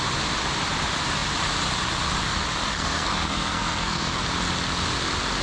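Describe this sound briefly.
Steady traffic noise from cars driving on a wet road.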